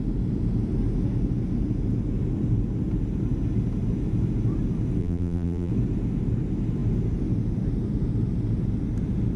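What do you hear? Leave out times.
Steady cabin noise inside a Boeing 737 in flight: the jet engines and rushing airflow make a dense, even low rumble that does not change.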